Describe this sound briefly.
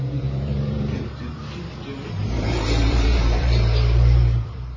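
A large truck driving past.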